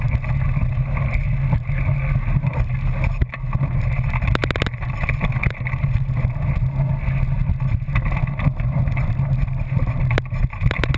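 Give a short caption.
Wind buffeting a bike-mounted action camera's microphone and knobby mountain-bike tyres rolling on a dirt trail, a steady loud rumble, with scattered sharp knocks and rattles as the bike hits bumps and ruts.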